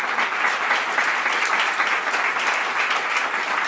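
Seated audience applauding steadily: many hands clapping together.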